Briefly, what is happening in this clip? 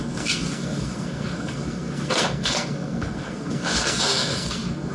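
A person moving about and sitting down at a table: a handful of short, sharp taps and knocks, five in all.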